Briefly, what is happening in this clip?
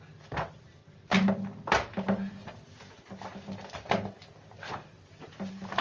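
Irregular knocks and clacks of things being handled in a small room, a dozen or so at uneven spacing, over a steady low hum.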